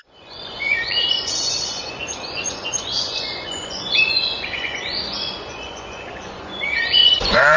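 Birds chirping and singing in short, varied notes, some gliding downward, over a faint hiss. Near the end comes a loud bleat, as of a sheep or goat.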